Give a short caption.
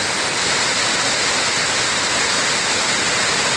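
Waterfall in flood after heavy rain, swollen water pouring down over rock in a steady rush that does not let up.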